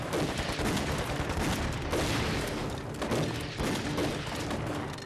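Battle gunfire: rapid, overlapping rifle shots forming a continuous volley, with occasional heavier booms.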